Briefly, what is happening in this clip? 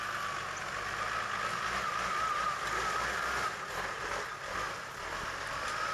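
Modified off-road 4x4 truck's engine working at low speed as the truck crawls over a steep, rutted dirt track.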